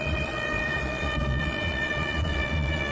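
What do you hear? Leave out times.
Steady whine of a vacuum leak detector's pump, with several overtones above it, drifting slowly lower in pitch. Irregular low rumbling sits underneath.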